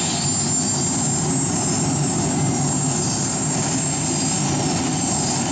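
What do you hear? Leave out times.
Twin gas-turbine engines of a pulling tractor running at full power under load during a pull. Their high whine holds steady over a loud rushing roar, wavers briefly.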